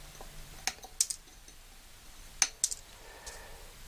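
Small metal hand tools being handled at a workbench: a handful of sharp clicks and light taps from side cutters and the wired tube base, in two or three short clusters.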